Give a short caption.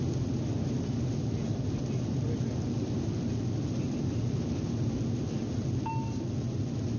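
Steady cockpit noise of an airliner on approach: a loud, even rumble of airflow and engines.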